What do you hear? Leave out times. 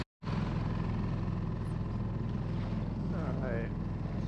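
Outboard motor of a Solo Skiff running steadily under way, with water rushing along the hull.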